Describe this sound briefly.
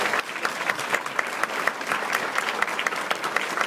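Audience applauding. After a brief hush.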